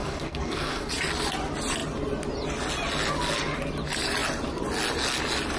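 Small DC motor of a cardboard toy tractor running, with its plastic bottle-cap wheels rolling and scraping over concrete. A couple of sharp clicks come about a second in.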